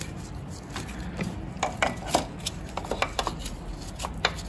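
Light, irregular metal clicks and knocks as a replacement serpentine belt tensioner is handled and fitted against its aluminum mounting bosses on the engine.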